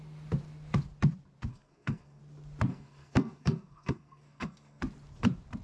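A series of sharp, hard knocks, about a dozen at uneven spacing, over a steady low hum.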